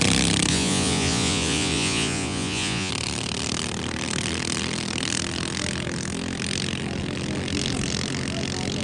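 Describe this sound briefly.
Engines of small racing outrigger boats running hard at the launch.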